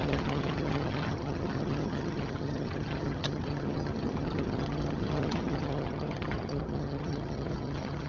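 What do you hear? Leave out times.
Wind buffeting the microphone of a camera on a moving bicycle.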